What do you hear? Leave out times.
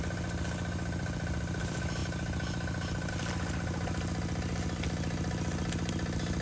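Small engine running steadily with a faint constant whine, unchanging throughout.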